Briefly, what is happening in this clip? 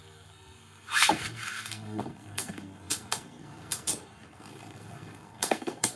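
Beyblade Burst spinning tops in a stadium: one top spins with a steady low whir.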